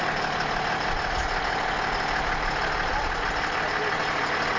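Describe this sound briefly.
A fire engine's diesel engine running steadily at low revs as the truck creeps slowly out of the station bay.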